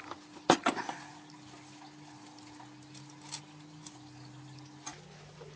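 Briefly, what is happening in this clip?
Metal knocks and clinks as a mini lathe's headstock and bed are handled and turned over on a workbench.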